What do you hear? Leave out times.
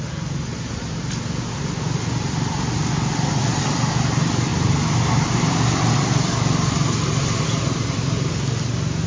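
Roadside traffic noise with a steady low hum.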